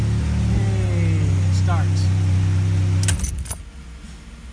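The Chevy Captiva's V6 turning over on the starter for about three and a half seconds, then stopping suddenly. The car now cranks, after failing to crank with a bad HVAC control head. A short jangle of keys in the ignition follows as the key is let go.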